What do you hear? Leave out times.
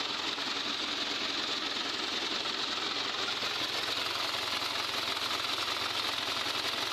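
Isuzu 4HF1 four-cylinder diesel engine idling steadily, freshly rebuilt with new piston rings to cure oil blow-by.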